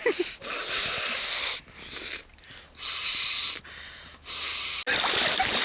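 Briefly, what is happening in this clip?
Breath blown by mouth into the valve of a leaking inflatable pink river tube to top it up.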